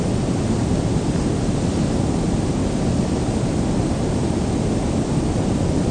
Seno Almirantazgo, Magallanes y la Antártica Chilena, Chile - storm log - distancia
distant waterfall (9,5km) across seno almirantazgo, no wind, ZOOM F1, XYH-6 cap
Unusual calm and clear day at the Almirantazgo Fjord. The waterfall on the other side of the Fjord was almost the only sourche of noise, faint, distant.
Región de Magallanes y de la Antártica Chilena, Chile, February 2021